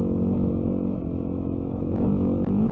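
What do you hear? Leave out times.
Dirt bike engine running under way, its pitch rising and falling again and again with the throttle.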